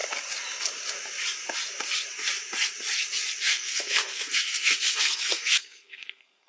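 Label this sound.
mud plastering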